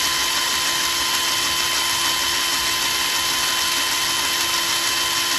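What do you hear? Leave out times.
Black and Decker 8V cordless drill running at one steady speed with an even motor whine, turning a copper core wire so that fine copper wire winds onto it as a coil.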